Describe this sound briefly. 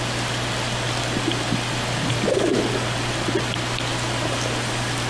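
Underwater ambient sound from a hydrophone: a steady hiss over a constant low hum.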